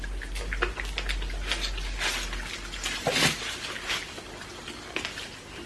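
Eating sounds at close range: chewing, lip-smacking and squishy mouth noises with scattered small clicks as several people eat with their hands. A brief hum-like sound comes about three seconds in.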